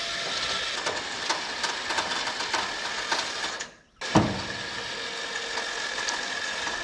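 Electric winch running steadily with a thin whine, its battery nearly dead. A little past halfway a brief gap is followed by a sharp clunk with a low ring.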